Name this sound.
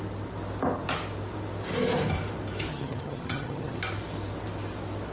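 mixing bowl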